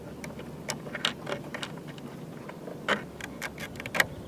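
Small, irregular clicks and taps from hands working wires into the terminal block and cable glands of a plastic gate-opener control box, a few sharper ones near the end.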